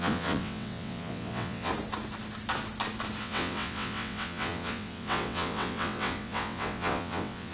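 Chinese ink brush dabbing and stroking on paper pinned against a hard board: quick, irregular taps, a few a second, with a short pause near the start.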